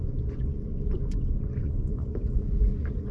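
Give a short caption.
Low steady rumble of wind and water around a small aluminum fishing boat, with scattered small knocks and clicks.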